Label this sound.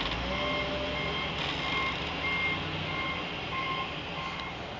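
backup alarm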